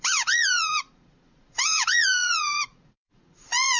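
Squeaky dog toy squeezed repeatedly: two double squeaks, each part rising and then falling in pitch, then a shorter single squeak near the end.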